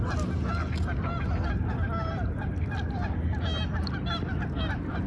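A flock of geese honking, many short overlapping calls over a steady low rumble.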